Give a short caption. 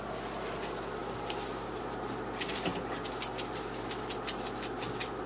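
Puppies scrabbling and tussling in wood-shaving bedding.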